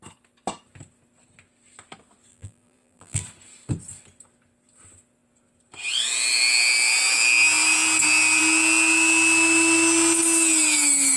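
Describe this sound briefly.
A few light handling clicks.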